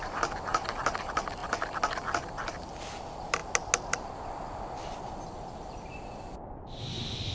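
A spoon stirring coffee in a stainless steel mug, clinking against the metal wall about four times a second, then a few last louder taps and stopping about three and a half seconds in.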